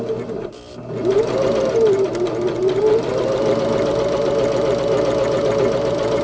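Domestic sewing machine fitted with a walking foot, stitching through handwoven cloth. It starts with a few slow, uneven stitches, then speeds up with a wavering hum about a second in, and settles into steady fast stitching.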